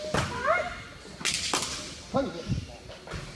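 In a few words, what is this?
smack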